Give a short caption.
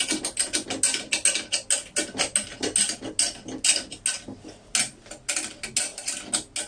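Spanners and bolts clicking and clattering against the metal clamp fittings of a transmission-line conductor marking light as its nuts are tightened.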